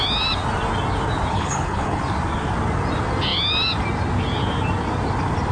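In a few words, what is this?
towhee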